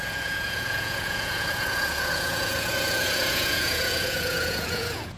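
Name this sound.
RC motor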